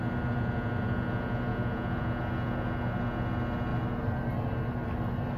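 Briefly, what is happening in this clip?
Electric hair clippers running with a steady buzz during a haircut.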